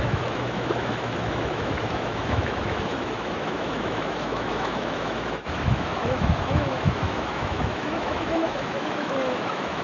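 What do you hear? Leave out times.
Shallow river flowing and rippling over rocks: a steady rush of water.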